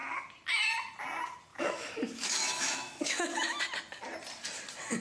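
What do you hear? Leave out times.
Dog whining and yipping: high, wavering cries that come and go.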